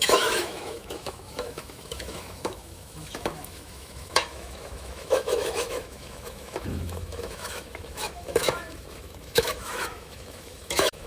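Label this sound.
stirring pot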